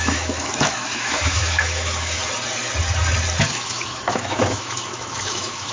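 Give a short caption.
Kitchen tap running into a plastic basin in a stainless-steel sink, splashing as raw pork chunks are rubbed and rinsed by hand, with occasional clicks and knocks.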